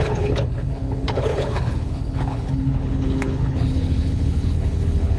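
Mini excavator's diesel engine running steady under load, with a whine from its hydraulics as its steel bucket digs a trench in clay, scraping and knocking against the soil and stones a few times in the first half.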